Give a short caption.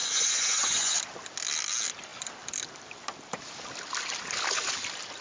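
Choppy sea water splashing against a fishing kayak's hull in strong wind, with scattered sharp clicks and knocks.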